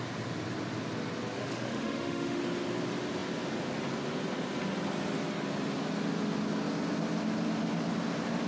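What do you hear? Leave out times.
Cabin noise inside a moving van: a steady rumble of engine and road noise that grows gradually louder.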